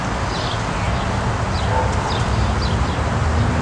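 Outdoor ambience: a steady low rumble with faint, short high chirps from small birds about once a second.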